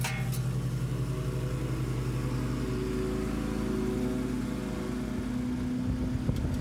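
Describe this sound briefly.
Air conditioner condenser unit humming steadily with its compressor running, while the condenser fan motor, given a spin by hand, starts turning.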